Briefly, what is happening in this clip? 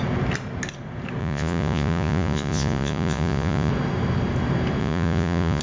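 Metal spoon clinking and scraping against a bowl and a foil pie tin while chunky filling is spooned into a pie crust.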